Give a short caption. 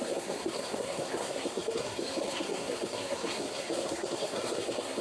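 Aquarium filter running: a steady churning and trickling of water with small ticks and bubbles, over a faint low hum.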